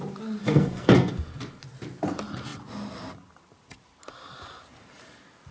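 Handling noise: fabric rustling and rubbing against the camera's microphone, with a few soft knocks. It is loudest about a second in, with more scrapes around two and three seconds, then quieter.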